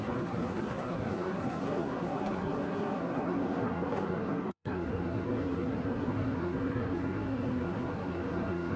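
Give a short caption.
Over-the-row grape harvester running steadily, its engine and machinery making a loud hum.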